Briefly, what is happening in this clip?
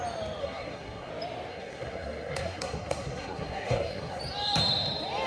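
A basketball bouncing on a gym's wooden floor, with spectators' voices and chatter in an echoing hall.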